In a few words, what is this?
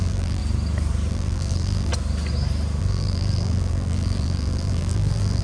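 insect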